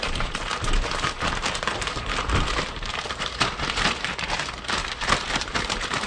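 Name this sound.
frying pan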